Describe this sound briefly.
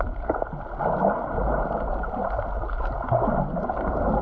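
Seawater sloshing and gurgling, heard muffled around a GoPro camera in the water.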